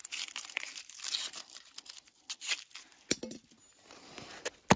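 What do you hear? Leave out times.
Irregular crinkling and rustling handling noises with scattered sharp clicks.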